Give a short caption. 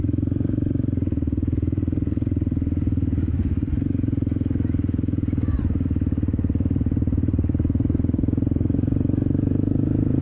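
A vehicle's engine running steadily while travelling along the road.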